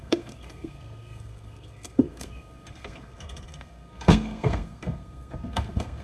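Wooden spoon stirring thick bean batter in a stainless steel mixing bowl, with irregular knocks and scrapes of the spoon against the bowl, the loudest about four seconds in.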